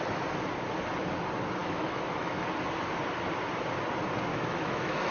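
Steady road and engine noise of a moving car heard from inside the cabin, with a brief louder rush near the end.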